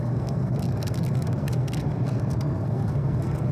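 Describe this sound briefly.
Steady low roar of an Airbus A330-200 airliner cabin in flight, with scattered crinkling of a plastic food wrapper being handled close by.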